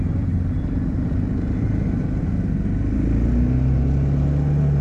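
Engine of a small Italika quad (ATV) running while being ridden, then settling into a steady note about three and a half seconds in.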